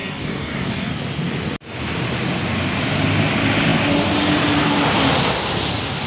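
Street traffic noise mixed with wind buffeting the microphone, a steady rushing hiss. The sound cuts out for a moment about two seconds in, then picks up again.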